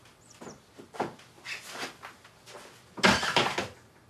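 Clothes and a fabric bag being handled: a string of rustles and soft knocks, with the loudest, longer rustle about three seconds in. A bird chirps faintly about half a second in.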